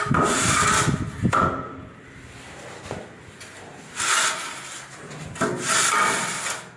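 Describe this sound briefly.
Wooden straightedge scraped across a bed of sand-cement mortar, levelling the screed for floor tiles.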